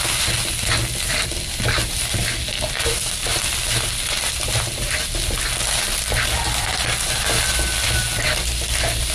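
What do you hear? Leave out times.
Chopped mustard greens and cabbage sizzling in a hot wok while a spatula stirs and tosses them, with frequent short clicks and scrapes of the spatula against the pan.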